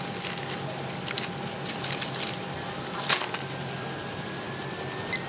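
Steady room hum with a low drone, overlaid by scattered light clicks and crackles of eating and handling a paper basket liner, with a sharper click about three seconds in.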